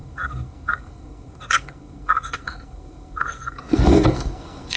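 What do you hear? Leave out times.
Short squeaky strokes of a marker pen writing on a circuit board, with small ticks.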